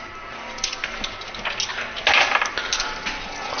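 Metal coins clinking and clattering in a coin pusher machine: several scattered light clicks, with one louder clatter a little over two seconds in.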